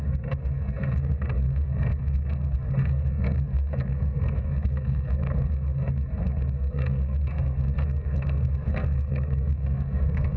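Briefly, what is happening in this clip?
Steady low rumble of a road bicycle climbing slowly on rough tarmac, picked up through a bike-mounted camera, with light clicks and rattles throughout.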